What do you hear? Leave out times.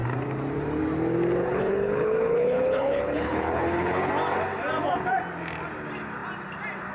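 A motor vehicle accelerating past.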